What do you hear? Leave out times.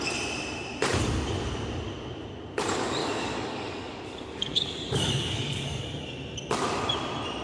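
Badminton rally in a large indoor hall.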